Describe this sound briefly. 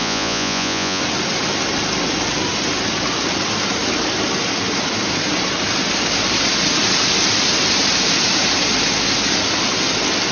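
Plasser & Theurer PM 1000 URM track rehabilitation machine at work: a steady, dense mechanical noise of engines, conveyors and pouring ballast and gravel.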